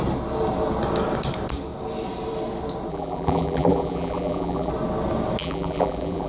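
LEGO plastic pieces being handled and pressed together: a quick run of three sharp clicks about a second in, then single clicks about three and a half and five and a half seconds in, over a faint steady hum.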